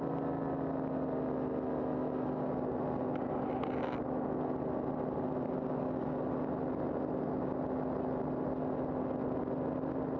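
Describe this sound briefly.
Paramotor engine and propeller running steadily in flight.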